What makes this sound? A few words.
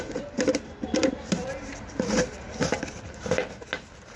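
jar lid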